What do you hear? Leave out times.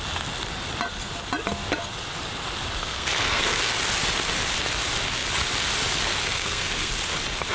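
Food sizzling and frying in a hot pan, a dense steady crackle.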